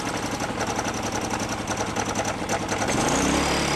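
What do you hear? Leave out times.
Harbor Freight Predator 3500 inverter generator's single-cylinder engine running moments after an electric start, with a fast, even firing pulse.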